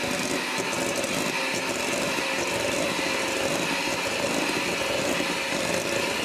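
Electric hand mixer running steadily on its low setting, its twin beaters creaming butter and brown sugar in a stainless steel bowl.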